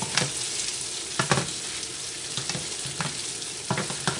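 Rice toasting in a frying pan: a steady sizzling hiss, with a wooden spatula scraping and knocking against the pan every second or so as the rice is stirred.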